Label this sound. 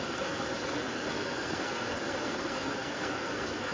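engine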